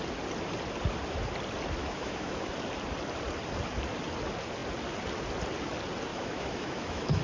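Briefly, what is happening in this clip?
Shallow mountain stream rushing steadily over a rocky bed.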